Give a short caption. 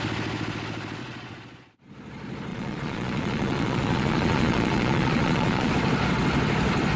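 Band sawmill running and cutting through a teak log: a steady machine hum under a dense, even hiss from the blade.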